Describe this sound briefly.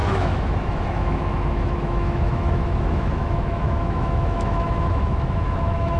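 DAF truck driving, heard from inside the cab: a steady diesel engine drone with road and tyre noise.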